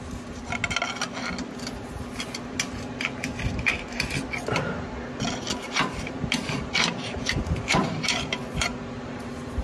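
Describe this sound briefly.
Irregular metal clinks, taps and scraping of hand tools working on a steel shaft and bearing parts, some strikes ringing briefly, over a faint steady hum.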